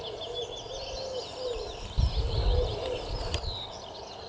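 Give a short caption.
A dense chorus of many songbirds singing at once.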